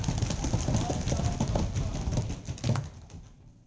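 Audience applauding, a dense patter of many hands clapping with a few voices mixed in; the applause dies away about two and a half seconds in.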